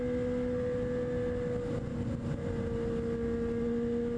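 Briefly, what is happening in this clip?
Honda Hornet 600 inline-four engine running at high revs at highway speed, a steady high drone that climbs and eases slightly with the throttle, with wind rush over the helmet-mounted microphone.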